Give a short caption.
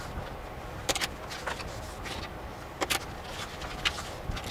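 Paper pages of a sewn notebook insert being flipped up and creased by hand and with a bone folder.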